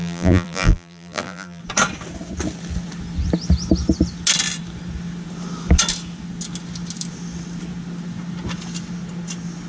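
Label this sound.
hand tools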